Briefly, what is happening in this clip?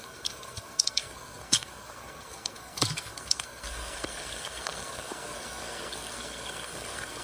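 Clicks and knocks of handling.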